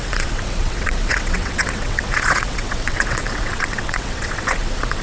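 A squishy toy being squeezed and handled in the fingers close to the microphone: irregular soft crackles and clicks.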